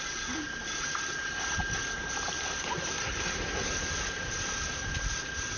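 Slowed-down outdoor audio: a low, steady rumble of wind and lake water, with children plunging off a floating foam mat and splashing into the water, stretched into a deep wash.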